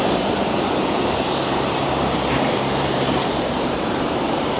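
Steady road traffic noise from a busy city main road, with a low hum that comes and goes in the middle.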